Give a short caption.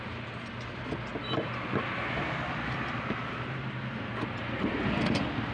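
Large fabric scissors cutting through the cotton twill of a pair of shorts, with a few sharp clicks of the blades, over steady background noise with a low, even hum.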